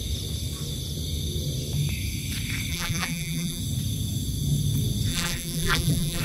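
Steady high-pitched chorus of night insects over a low rumble, with a few soft footsteps on sandy dirt from about one and a half seconds in.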